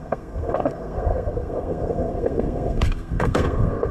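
Skateboard wheels rolling on concrete, with a few light clacks early on. Near the end come two sharp loud cracks half a second apart: the tail popping and the board landing a kickflip.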